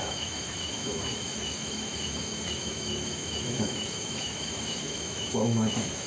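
Night insects chirping in a steady high drone with a faint pulse a few times a second. A low voice murmurs twice, briefly, near the end.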